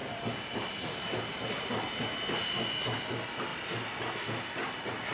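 Passenger train rolling across a steel trestle viaduct, with a dense steady rumble and irregular clicking of wheels over rail joints. A thin steady high tone runs underneath.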